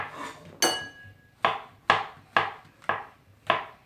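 Kitchen knife slicing mushrooms on a wooden cutting board: eight sharp knocks of the blade on the board, about two a second. The second knock carries a short ringing tone.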